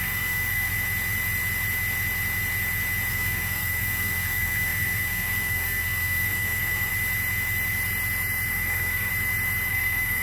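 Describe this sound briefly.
Ford 6.0 Powerstroke V8 turbodiesel running steadily, heard at its 4-inch exhaust tip. A high, steady whistle rides on top of the engine note from start to finish.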